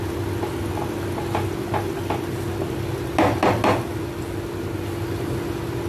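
Steel kitchenware knocking three times in quick succession, over a steady low hum.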